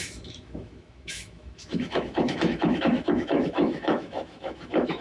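Hand scrubbing of a stained painted wall: a quick run of rubbing strokes, about four a second, starting about two seconds in. Two short hisses come before it.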